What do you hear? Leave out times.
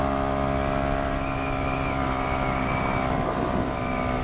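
Yamaha YZF-R125's 125 cc single-cylinder four-stroke engine accelerating hard through the gears.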